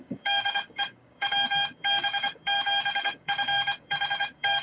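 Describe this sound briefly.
An Arduino Morse keyer beeping out code at 25 words a minute as a buzzy on-off tone, sending "CQ CQ CQ DE WB7FHC", a ham radio general call to any station.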